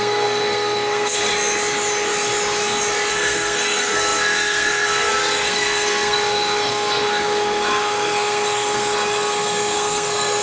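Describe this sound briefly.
Laguna table saw running with a steady hum, ripping a walnut board fed with a push block.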